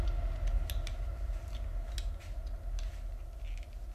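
A small toy heart being cut open by hand: scattered short snips and clicks over a loud low rumble of handling noise.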